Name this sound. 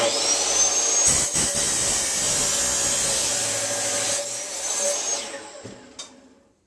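miter saw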